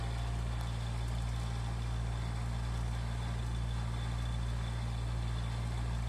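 Mini tractor engine running at a steady pace, driving a post hole digger auger: a loud, constant low drone with no change in speed.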